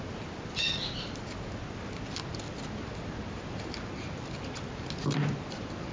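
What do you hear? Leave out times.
Scissors snipping paper as letters are cut out, in a few short separate bursts of cutting.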